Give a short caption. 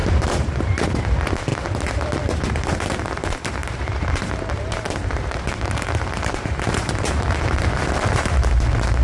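Beehive fireworks (a bank of bottle rockets and firecrackers) going off in a dense, continuous barrage of crackling bangs.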